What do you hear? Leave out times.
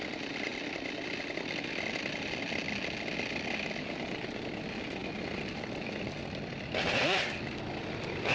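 Husqvarna 572XP two-stroke chainsaw cutting through dead fir, its engine held at a steady pitch under load.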